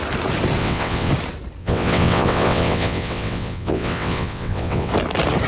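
Plastic bags, bubble wrap and crumpled paper crinkling and rustling as dumpster trash is rummaged through. The crinkling dips briefly about one and a half seconds in, then goes on with sharper crackles.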